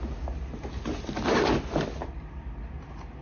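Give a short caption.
A fabric backpack being handled and opened.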